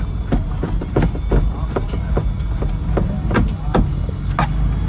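Sharp, irregular clicks and taps of a screwdriver and hands on the truck's plastic dashboard trim, about three a second, the loudest a little before the end, over a steady low hum.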